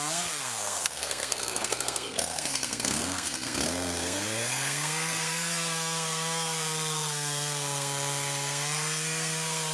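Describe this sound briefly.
Two-stroke chainsaw bucking logs into firewood.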